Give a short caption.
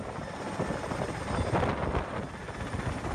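Sikorsky S-58ET cargo helicopter hovering close overhead with a sling load, its rotor beat and engine drone loud and steady.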